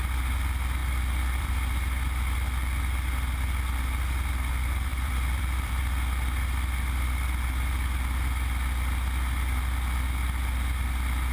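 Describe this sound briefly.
Yak-52's Vedeneyev M-14P nine-cylinder radial engine running steadily in flight, heard from inside the cockpit as a loud, steady low drone.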